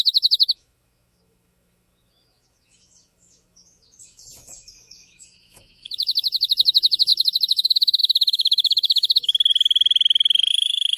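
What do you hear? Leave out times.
Domestic canary singing in fast trills and rolls.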